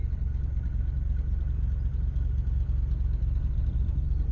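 Widebeam canal boat's diesel engine running steadily while under way, a constant low rumble.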